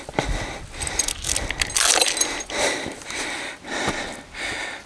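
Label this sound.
breathing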